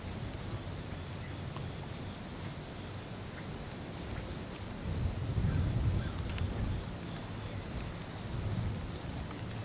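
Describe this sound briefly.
Summer evening insect chorus: one steady, high-pitched drone that never breaks.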